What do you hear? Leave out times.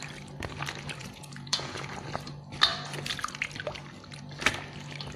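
Papaya slices being stirred and pressed under hot water in a bowl: irregular wet sloshing and dripping with soft clicks of a plastic spatula.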